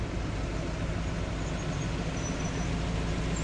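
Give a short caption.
Engine of a mid-1950s Ford Fairlane Victoria running steadily at low speed as the car rolls up and past.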